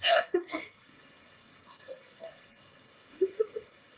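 A short burst from a person's voice, like a hiccup or gulp, in the first second, followed by a few faint brief sounds and a short low voiced sound near the end.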